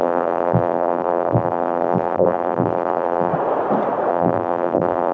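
Footsteps of a walker on a trail, soft thuds about one or two a second, the strongest about two and a half seconds in, over a steady rushing background noise.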